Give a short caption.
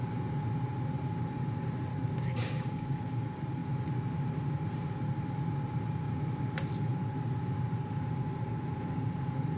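Steady low mechanical hum with a thin steady whine above it, like a kitchen appliance's motor or fan running.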